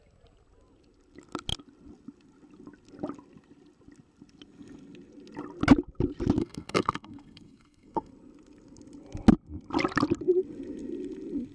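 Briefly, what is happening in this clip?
Seawater splashing and knocking against a camera at the surface.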